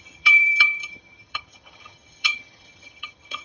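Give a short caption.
Metal clinks and knocks as a hybrid rocket motor's bulkhead assembly is slid into the 54 mm motor case.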